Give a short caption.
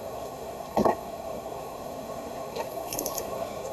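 Small metallic clicks and taps of tweezers and parts against a stripped Leica M3 camera body as its shutter speed control module is reassembled.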